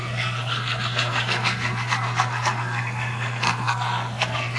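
Paintbrush scrubbing and dabbing over a canvas wet with paint: a quick, irregular run of soft scratchy strokes over a steady low hum.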